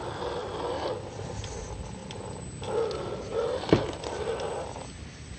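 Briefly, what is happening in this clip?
RGT EX86100 V2 1/10-scale RC crawler's electric motor and drivetrain whining as it crawls over wet rocks, the pitch rising and falling with the throttle.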